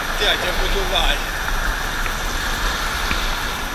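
Wind buffeting a camera microphone outdoors, a steady low rumble that flutters in level, with a man's brief words in the first second or so.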